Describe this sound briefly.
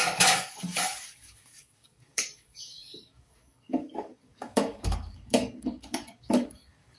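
Irregular clicks, knocks and light metallic clinks from hands working wires and breakers in a household circuit breaker panel.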